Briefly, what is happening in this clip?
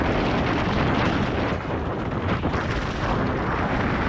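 Steady wind rush on a helmet-mounted camera's microphone, with mountain-bike tyres running over rough trail and a few light rattles, from riding a downhill trail.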